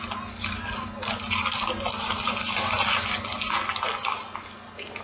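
Small plastic baggie crinkling and rustling as it is handled, a quick irregular run of crackles that thins out about four and a half seconds in.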